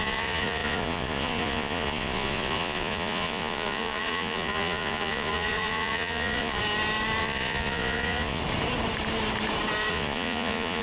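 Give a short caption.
KZ2 shifter kart's 125cc two-stroke engine heard on board at racing speed, loud throughout. Its pitch climbs in short repeated steps as it revs up through the gears, and drops low where it brakes and downshifts for corners.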